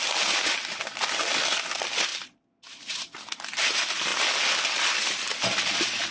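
Strips of small plastic bags filled with diamond-painting drills being handled and crumpled: a close, dense crinkling of plastic with the drills shifting inside. It comes in two stretches, broken by a brief pause about two seconds in.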